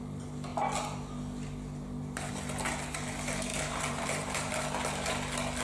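Wire hand whisk beating eggs and sugar in a plastic mixing bowl, starting about two and a half seconds in as a fast, steady clatter of the wires against the bowl. A single short knock about half a second in.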